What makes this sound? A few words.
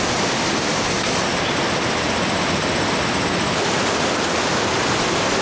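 stream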